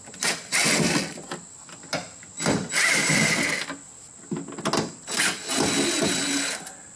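Cordless drill-driver running in three short bursts of about a second each, backing out the screws that hold a car door speaker, with clicks and knocks between the bursts.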